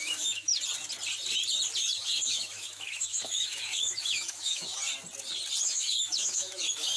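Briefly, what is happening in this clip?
Many small caged songbirds chirping rapidly and continuously, a dense chorus of short high chirps, with wings fluttering against the cage.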